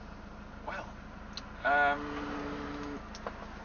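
A man's drawn-out hesitant "umm" about two seconds in, held at one steady pitch for over a second, over a steady low background rumble.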